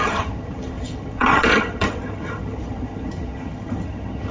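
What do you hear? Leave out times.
Wire oven rack clattering and rubbing as it is handled.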